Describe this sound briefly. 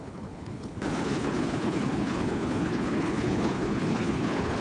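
Ocean surf washing onto a cobble beach, with wind noise on the microphone.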